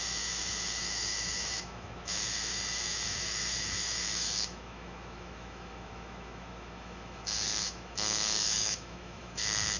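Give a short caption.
Coil tattoo machine buzzing as it works, stopping and starting several times.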